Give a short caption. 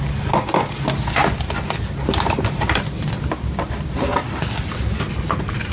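Hands handling a blue plastic Blu-ray keep case: scattered light clicks and taps of plastic.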